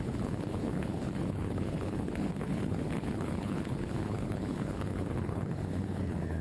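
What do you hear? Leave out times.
Light aircraft's engine running steadily with heavy wind noise on the microphone, its low engine note shifting a few times.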